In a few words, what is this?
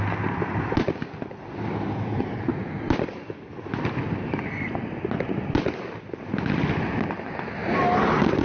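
fireworks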